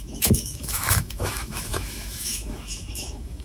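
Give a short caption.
Light handling noises on a workbench.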